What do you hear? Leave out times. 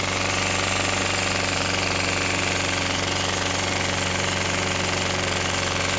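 Small lawn mower engine running steadily on a home-made fuel-vapor intake, its air metered by a PVC valve that has been closed down because the vapor mixture keeps getting drier.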